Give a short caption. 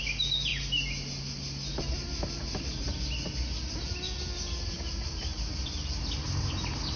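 Bees buzzing at flowers.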